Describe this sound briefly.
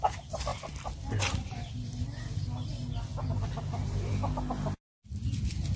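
Chickens clucking in short, scattered calls, with a few light clicks and a steady low hum underneath.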